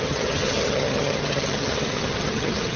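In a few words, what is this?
rain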